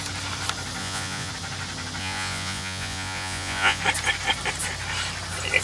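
A toy rat terrier panting in quick short breaths, clearest about three and a half seconds in, over a steady low hum.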